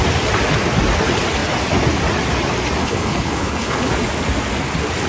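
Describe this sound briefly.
Steady wash of splashing water from water polo players swimming and wrestling for the ball.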